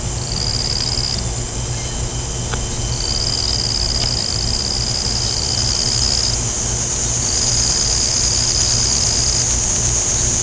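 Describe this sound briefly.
Singing insects.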